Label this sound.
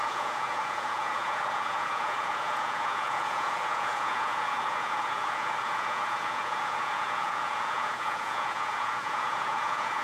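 noise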